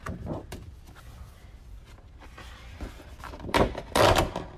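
A large sheet of patterned scrapbook paper being turned over and laid down by hand: faint rustling at first, then a loud rustle and slap of paper about four seconds in.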